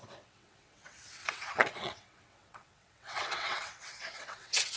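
Pages of a paperback colouring book being handled and turned: a few taps on the book about two seconds in, then paper rustling and a sharp paper snap near the end.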